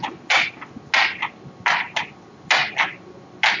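A series of short hissing puffs of air, about a dozen in four seconds, many in quick pairs, made to imitate blood being pumped through the heart and its valves.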